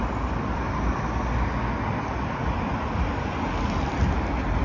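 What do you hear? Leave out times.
Road traffic going round a roundabout: a steady wash of car engines and tyre noise with a low rumble, no single vehicle standing out.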